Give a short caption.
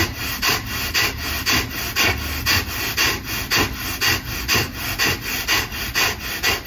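Kapalbhati breathing.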